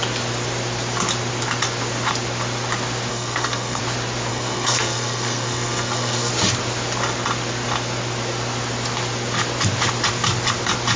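Small metal parts clicking and ticking as nuts and washers are handled and threaded onto steel mounting bolts, in scattered light clicks that come quicker near the end, over a steady low hum.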